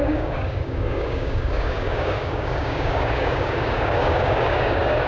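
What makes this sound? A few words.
jet airliner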